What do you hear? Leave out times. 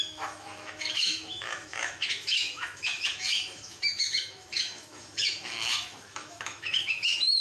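Javan myna (jalak kebo) singing vigorously: a long, varied run of squawks, chirps and whistles in quick bursts, broken by short pauses between phrases.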